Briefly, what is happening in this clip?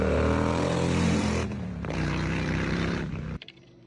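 Harley-Davidson Milwaukee-Eight V-twin through a 2-into-1 performance exhaust, accelerating hard with its pitch climbing and breaking at several gear changes.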